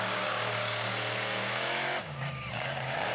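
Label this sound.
monster truck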